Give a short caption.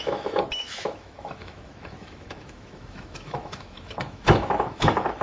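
A cork being forced into the neck of a glass bottle: squeaking and creaking as it rubs against the glass.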